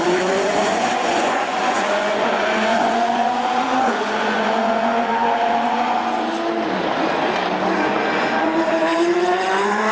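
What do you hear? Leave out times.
Pescarolo LMP1's 5.5-litre Judd V10 racing engine on track. It rises in pitch through each gear and drops back at each shift, with falling runs on the downshifts over several passes.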